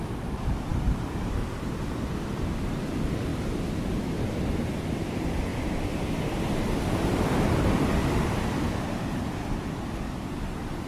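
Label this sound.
surf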